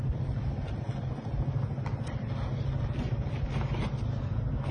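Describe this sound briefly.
A steady low rumble throughout, with short rustles and scrapes of clothing and boots as someone dresses.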